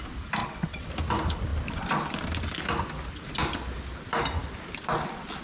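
Close-up eating sounds: irregular crisp crunches and smacks of chewing fresh lettuce and spicy noodles, with light clinks of chopsticks and forks against steel bowls.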